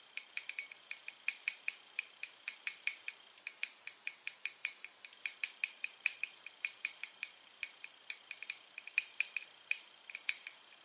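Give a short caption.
Two sticks of white chalk tapped against each other: a stream of light, sharp clinks with a short ringing to each, now spaced out, now in quick runs.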